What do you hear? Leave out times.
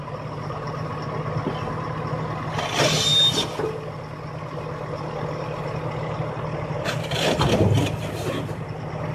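Heavy diesel engines of a truck rig hauling a Komatsu D475A bulldozer on a lowboy trailer, running with a steady low hum.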